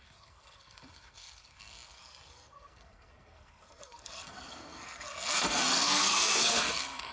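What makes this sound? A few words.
electric dirt bike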